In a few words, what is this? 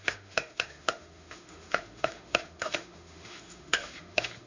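spoon in bowl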